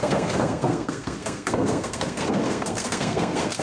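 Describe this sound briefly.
Paintball markers firing in rapid strings of sharp pops, mixed with the thuds of paintballs hitting the inflatable bunkers.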